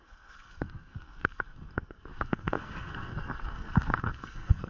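Close splashing and sloshing of creek water as a brown trout is brought in and netted, with sharp knocks and handling rumble on the body-worn camera; the splashing grows louder about two seconds in.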